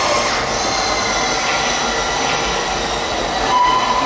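Steady whine of the small electric motors in radio-controlled model construction machines, with thin high tones over a background hiss. A short, louder single high tone sounds near the end.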